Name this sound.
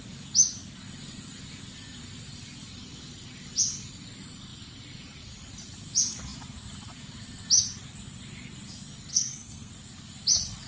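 bird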